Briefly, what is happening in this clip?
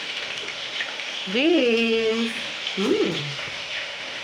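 Chicken wings deep-frying in hot oil in a wok, a steady sizzle.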